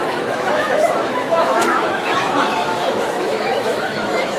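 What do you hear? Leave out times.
Classroom chatter: many voices talking over one another at once, steady throughout, with a few faint clicks among them.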